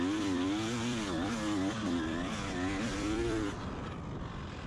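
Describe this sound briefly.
1999 Honda CR250R's two-stroke single-cylinder engine under riding load, revving up and down repeatedly as the throttle is worked.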